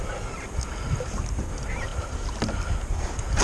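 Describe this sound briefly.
Hooked false albacore splashing at the surface beside the kayak.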